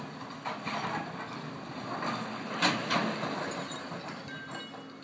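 Rubble from a two-storey hotel being demolished, crashing and rattling down in a run of sudden crashes, the loudest about three seconds in, over a steady low hum.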